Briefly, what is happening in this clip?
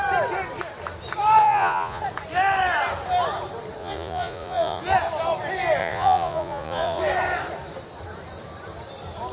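Voices of people talking over one another.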